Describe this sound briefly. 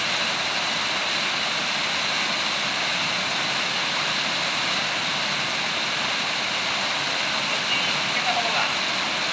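Small waterfall pouring into a plunge pool close by: a steady, loud rush of falling water.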